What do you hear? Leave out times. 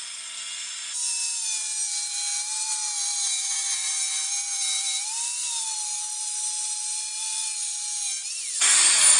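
Dremel Saw-Max mini circular saw cutting through a wooden panel: a steady high-pitched whine and cutting noise.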